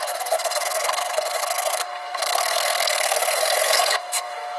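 Round file rasping back and forth across the top rail of a Zoraki HP-01 air pistol, cutting a shallow groove for a scope mount. The rasping is steady with a brief break about two seconds in, then turns to a few separate, lighter strokes near the end.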